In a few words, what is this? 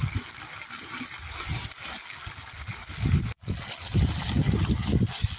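water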